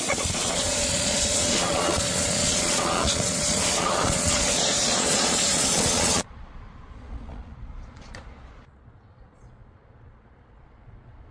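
Wet vacuum running with a loud rushing hiss and a steady whine as its nozzle works over soapy foam on a plastic door sill; the noise cuts off suddenly about six and a half seconds in.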